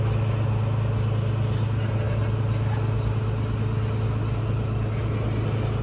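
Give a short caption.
Diesel shunting locomotive's engine running with a steady low drone as it hauls a train of tank wagons.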